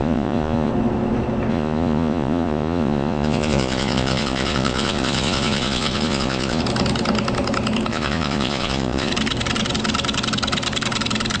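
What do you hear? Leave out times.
Grizzly wood lathe running with a steady motor hum while a turning gouge cuts into a dry, punky spalted wood blank spinning at about 600 rpm.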